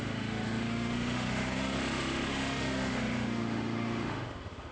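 CFMoto ATV engine held at high revs for about four seconds as it pushes through deep snow on a climb, then dropping back to a lumpy idle near the end.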